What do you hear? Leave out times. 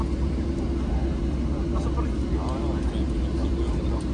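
Cabin noise inside a Boeing 737-700 taxiing: a steady, loud low rumble from its CFM56 engines and airframe, with a steady hum above it.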